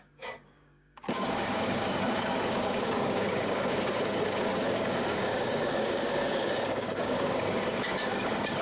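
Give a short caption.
Bench drill press running, with a few knocks and clatter as the metal casting is positioned on the table.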